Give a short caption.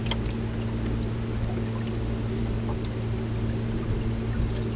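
Water lapping and splashing against the hull of a small boat under way, with scattered small ticks of splashing droplets, over a steady low hum.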